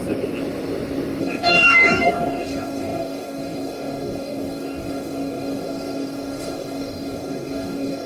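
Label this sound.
train horn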